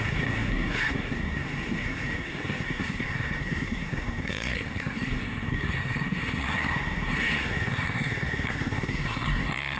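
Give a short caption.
Yamaha YZ450F four-stroke dirt bike engine, heard from a helmet camera.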